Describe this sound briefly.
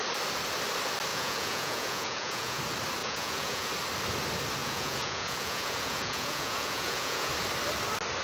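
Heavy downpour: a loud, steady rush of rain falling and runoff water flowing along the street, without let-up.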